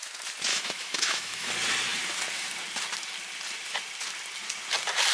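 Footsteps crunching in fresh snow, then a plastic snow shovel scraping snow across a wooden deck. The scrape near the end is the loudest sound.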